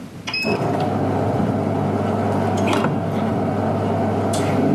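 Twin-flavour (2+1) soft-serve ice cream machine dispensing: a short beep about half a second in, then the machine's motor starts and runs with a steady hum. A couple of light clicks come later.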